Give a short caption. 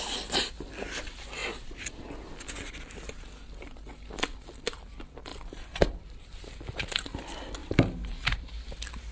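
A small utensil cutting and scraping through a soft cream-filled crepe roll in a foam tray.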